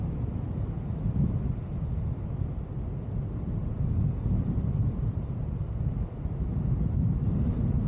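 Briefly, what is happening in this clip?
Wind buffeting the microphone of a camera carried on a tandem paraglider in flight.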